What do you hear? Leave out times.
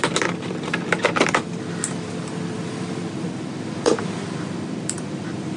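Light clicks and taps of a soldering iron tip and solder wire against the LCD connector pins of an instrument-cluster circuit board during re-soldering.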